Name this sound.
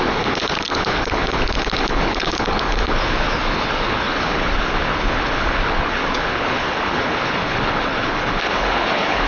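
footsteps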